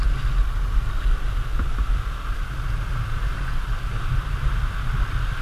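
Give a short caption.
Whitewater of a shallow, rocky river rapid rushing around a canoe as it runs down, with heavy wind rumble on the microphone.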